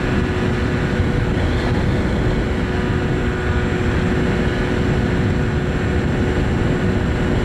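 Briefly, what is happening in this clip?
Electric motor and propeller of an EPP-FPV foam model airplane, heard from on board over a steady rush of air.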